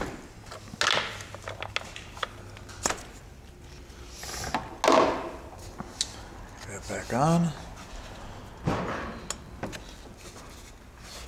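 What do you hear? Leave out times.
Hands handling the plastic engine housing of a Stihl FS45C string trimmer: scattered clicks, taps and rustles as parts are pulled off.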